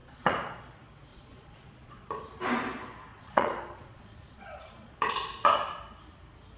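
A plate knocking and rattling on a tiled floor as a baby monkey sits and shifts in it: a string of sharp clatters with a brief ring, several coming in quick pairs.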